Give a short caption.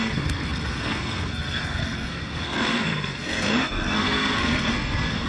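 2005 Yamaha YZ450F's four-stroke single-cylinder engine running hard under a rider, its pitch rising and falling repeatedly as the throttle is worked around the track.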